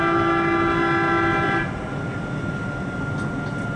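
Airport people-mover train's horn sounding once: a steady single-note blast of almost two seconds that cuts off sharply.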